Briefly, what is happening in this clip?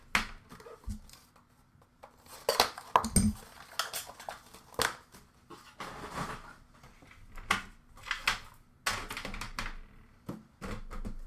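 Hands unpacking a box of hockey trading cards: tearing and crinkling of the wrapping, with scattered clicks and knocks as the cardboard box and metal tin are handled and set down.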